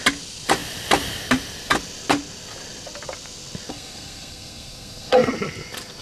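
Repeated sharp blows of a hand tool on a building site, about two to three a second, stopping about two and a half seconds in; one louder single blow comes near the end.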